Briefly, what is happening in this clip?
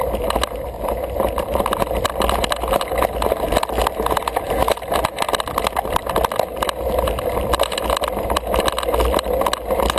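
Single-speed 29er mountain bike rolling along a rough dirt singletrack: a constant rattle and rumble from the tyres and bike jolting over the ground, with many small knocks throughout.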